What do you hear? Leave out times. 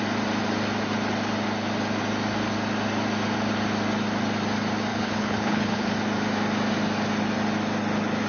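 Portable band sawmill running steadily under load as its band blade saws through a timber, engine and cutting noise together.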